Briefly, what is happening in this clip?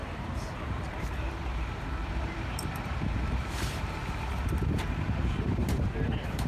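Background chatter of several people over a steady low rumble, with a few sharp clicks.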